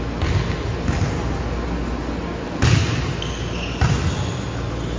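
A volleyball being hit during play: four short smacks, the loudest about three seconds in.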